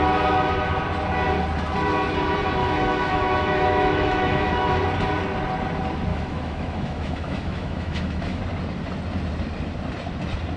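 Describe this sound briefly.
Alaska Railroad passenger train rolling past with a low rumble. Its locomotive's air horn sounds a chord in two long blasts.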